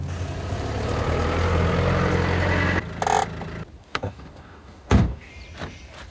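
A car running, heard from inside the cabin: a steady low engine hum with a rising rush of noise that cuts off about two and a half seconds in. After it come a short tone, a few faint knocks and a sharp thump near the end.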